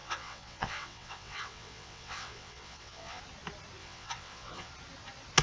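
Scattered, irregular clicks of a computer keyboard and mouse during code editing, with two sharper, louder keystrokes near the end.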